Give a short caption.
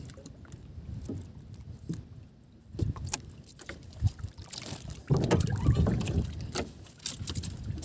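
Scattered knocks, clicks and rustles of hands working on a small wooden fishing boat as hooks are baited with small fish and line is tied to styrofoam floats.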